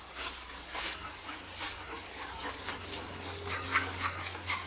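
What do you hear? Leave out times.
Dog whining in short, high-pitched squeals, repeated again and again while it heels.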